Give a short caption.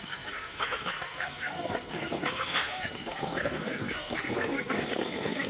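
Marsh ambience: a steady high-pitched whine throughout.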